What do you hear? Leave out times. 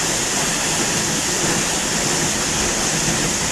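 Misol-Ha waterfall's water falling onto rocks: a steady, hissing rush that stays even throughout.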